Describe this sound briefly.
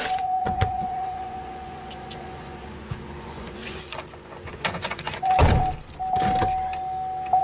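Clicks, knocks and rattles of hand work at a Chevrolet truck's dashboard as the instrument cluster and its trim are fitted and screwed in, with the ignition keys jangling. A steady high tone sounds in stretches.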